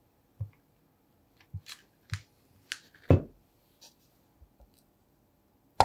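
A chef's knife slicing through a cold block of butter, its blade knocking down onto wrapper paper and a wooden cutting board in a series of separate soft knocks and clicks. The loudest is a low thud a little after three seconds in, with another just before the end.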